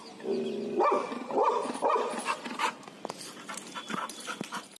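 Yellow Labrador retriever barking: three loud barks about half a second apart a second in, then quieter, scattered sounds that die away.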